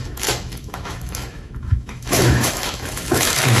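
Plastic bag around a keyboard case crinkling as it is slit open and pulled apart: a few scattered crackles, then a louder burst of crinkling a little past halfway.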